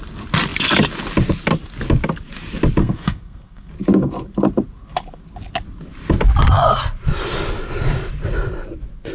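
Handling noises as a person shifts about and picks up a freshly caught crappie: scattered clicks, knocks and rustling, with one heavier thump about two-thirds of the way through.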